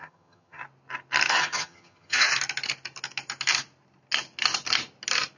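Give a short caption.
A glass marble running down a plastic marble run: bursts of clattering and rattling as it drops through tubes and pieces, sharp single clicks, and quieter rolling in between. A faint steady hum runs underneath.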